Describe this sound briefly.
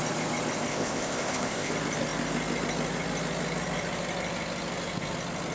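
Classic car engines idling as cars creep past at walking pace: a steady low engine hum with no break.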